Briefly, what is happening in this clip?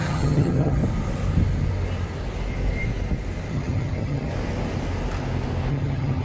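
Road traffic.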